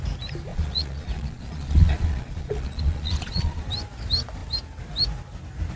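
A duckling on a fishing line peeping in short rising chirps, with a quick run of them about halfway through. Under it is a low rumble with one thump about one and a half seconds in.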